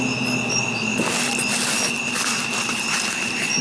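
Crickets trilling steadily, with a soft hiss about a second in.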